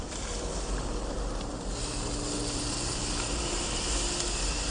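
Steaks sizzling on the grates of a hot gas grill, a steady hiss.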